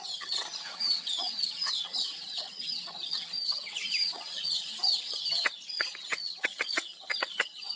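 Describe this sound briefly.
A dense, continuous chorus of short, high, falling chirps from many birds.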